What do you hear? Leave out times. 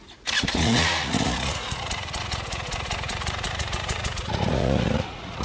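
Enduro dirt bike engine revving in repeated throttle blips, pitch rising and falling again and again, as the bike is ridden over a log and along a rough forest trail. The sound breaks off abruptly a few times.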